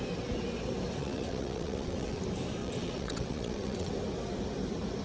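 Steady low mechanical din of a dealership service shop. A few faint small clicks sound a little past the middle as the plastic key fob and its key ring are handled.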